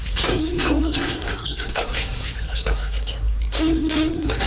wasserorchester, platsch klavier
H2Orchester des Mobilen Musik Museums - Instrument Platsch Klavier - temporärer Standort - VW Autostadt
weitere Informationen unter